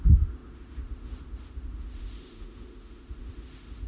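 Wind buffeting the microphone in an open field, with one strong gust about a third of a second in and faint high scratchy sounds later on.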